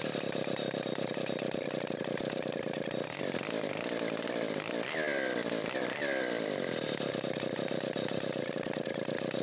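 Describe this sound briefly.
Vintage Stihl Contra Lightning two-stroke chainsaw firing up.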